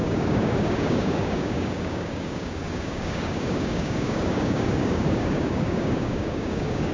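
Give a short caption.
Small waves washing onto a sandy beach.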